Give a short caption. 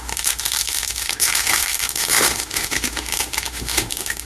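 Foil trading-card pack wrapper crinkling and tearing as it is ripped open by hand.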